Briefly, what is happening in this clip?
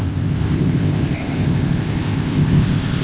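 Steady low hum of a motor vehicle engine running.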